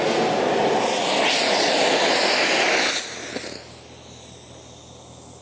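Oxygen-and-kerosene thermal shaping torch running with a loud, steady jet-like rushing noise, the stone-finishing flame. It grows brighter about a second in, stops abruptly a little over two and a half seconds in, and leaves a faint steady hum.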